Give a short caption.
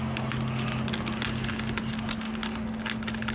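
Scattered small clicks and scrapes of hands working with small screws and plastic parts, tightening the screws that hold a control horn on a foam RC plane's stabilizer. A steady low hum runs underneath.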